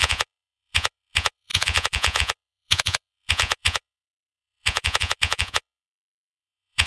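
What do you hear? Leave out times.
Computer keyboard typing in quick bursts of keystrokes, with silent pauses between the bursts.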